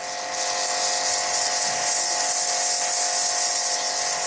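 Pressure washer running: the water jet from the spray gun hisses steadily as it blasts dirt off concrete, over the steady whine of the machine's motor and pump.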